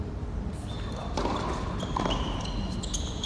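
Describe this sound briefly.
Tennis rally on an indoor hard court.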